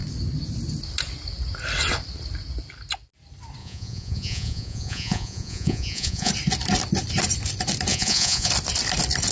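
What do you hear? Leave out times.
Leafy greens rustling and tearing as they are crushed by hand.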